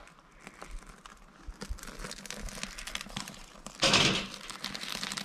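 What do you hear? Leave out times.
Dry birch bark crinkling and rustling as it is handled and pushed in under kindling.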